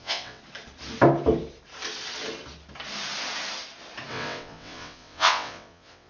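Wood knocking and rubbing as a loose 12 mm laminate floor plank is set down and shifted against the foot of a door, with a scratchy stroke of a pencil marking the door about two and a half seconds in. A sharp scrape comes about five seconds in, then more knocks as the door is moved.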